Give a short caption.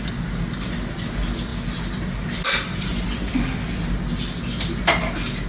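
Sharp metallic clinks from an Allen key and chainring bolts being worked loose on a bicycle crank spider and chainring: about six separate clinks, a few ringing briefly, over a steady low hum.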